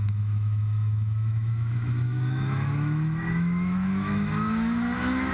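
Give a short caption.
Kawasaki ZX-10R's inline-four engine under hard acceleration, heard from the rider's seat.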